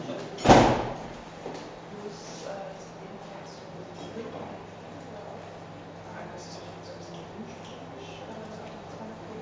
Berliner Vorstadt, Potsdam, Deutschland - Kantine